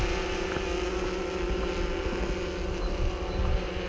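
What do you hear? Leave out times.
DJI Phantom 3 quadcopter's motors and propellers buzzing steadily in flight, a high multi-toned whine over a low rumble.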